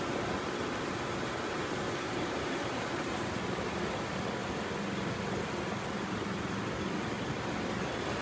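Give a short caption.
Go Devil surface-drive mud motor running steadily under way, pushing the boat across open water.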